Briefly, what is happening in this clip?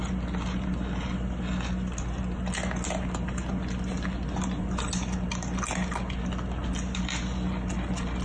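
A husky crunching and chewing tortilla chip pieces, with crisp crunches at irregular intervals over a faint steady low hum.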